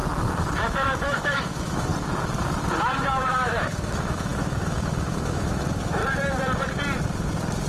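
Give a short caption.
Bullock cart race heard from a motor vehicle running just ahead: a steady engine and road rumble throughout.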